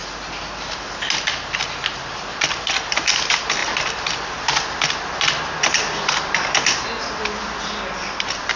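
Typing on a computer keyboard: an irregular run of key clicks, several a second, starting about a second in.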